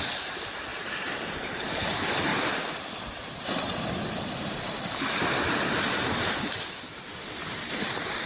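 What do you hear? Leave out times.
Small waves breaking and washing up on a sandy shore.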